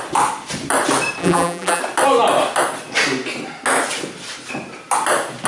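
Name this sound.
table tennis ball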